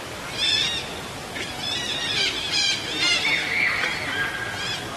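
A series of short, high-pitched chirping animal calls, some in quick runs, with a couple of longer held notes a little past the middle.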